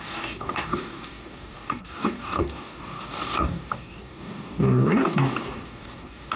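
Small metal clicks, knocks and rubbing as an AR-15 castle nut and receiver end plate are turned and handled by hand on the buffer tube, with a short low hum that rises in pitch about four and a half seconds in.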